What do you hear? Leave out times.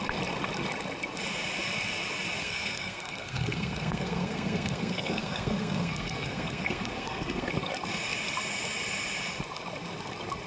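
Scuba regulator breathing heard underwater.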